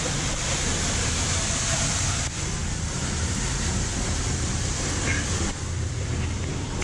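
Steady roar of a nearby waterfall, water pouring down with a heavy low rumble and a bright hiss. It cuts off abruptly near the end.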